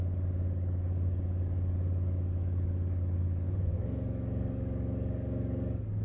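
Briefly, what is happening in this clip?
Pickup truck engine and exhaust heard from inside the cab while driving, a loud steady drone.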